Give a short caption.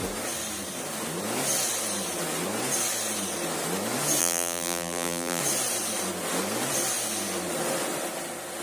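Mitsubishi 4G92 turbocharged inline-four engine being revved in repeated throttle blips.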